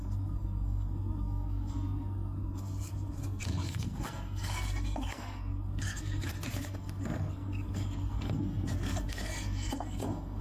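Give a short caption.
Plastic icing tubes, their cardboard canister and its metal lid handled and set down on a stainless steel counter.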